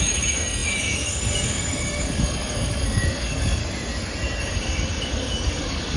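OUIGO TGV Duplex double-deck high-speed train rolling past while slowing on arrival: steady low wheel rumble, with a faint high-pitched squeal that fades about a second in.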